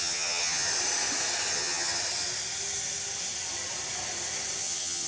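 5-axis CNC router running in its enclosure: a steady hiss with a faint high whine, starting abruptly and holding even.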